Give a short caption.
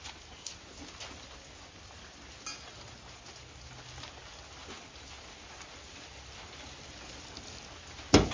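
Dishes being washed by hand.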